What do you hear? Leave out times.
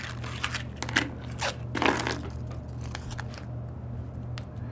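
A fortune cookie being snapped and broken apart by hand.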